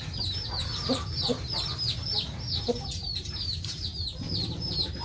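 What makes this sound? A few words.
chicken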